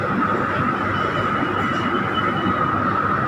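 Steady background room noise with no speech, and a faint thin high tone in the middle for a second or two.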